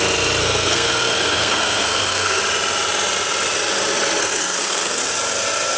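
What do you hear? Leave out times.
Yamasu YMS-355A 355 mm abrasive cut-off saw (2800 W motor) running, its disc grinding through steel tube in a harsh, hissing cut.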